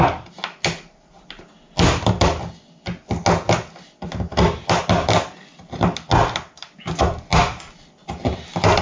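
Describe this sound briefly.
Knife chopping chocolate and pecan nuts on a chopping board.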